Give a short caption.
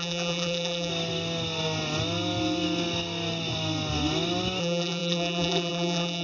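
Two-stroke chainsaw cutting into an upright log in chainsaw carving.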